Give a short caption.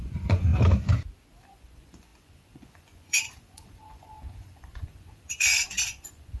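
Dishes and utensils clinking and knocking.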